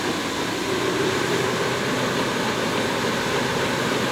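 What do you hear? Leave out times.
Air-blast orchard sprayer's 75 cm axial fan running, blowing a steady rushing stream of air and spray mist out through its nozzles.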